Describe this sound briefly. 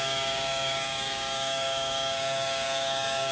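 Small brushed DC motor spinning a homemade flexible-shaft rotary tool, with a steady whine that wavers as the bit is loaded drilling and sanding wood.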